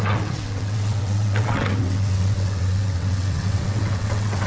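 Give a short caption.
Tractor engine running steadily under way.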